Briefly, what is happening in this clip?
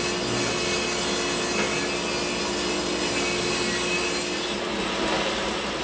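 Table saw ripping oak boards, a steady, dense cutting noise through the last two-thirds.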